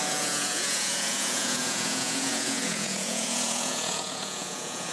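Go-kart engines racing, one kart passing close by at speed, its engine pitch dropping as it goes past about three seconds in.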